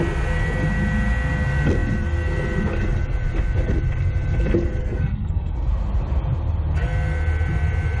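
Steady vehicle engine drone with a constant high whine over a heavy low rumble. The whine drops out briefly about halfway through.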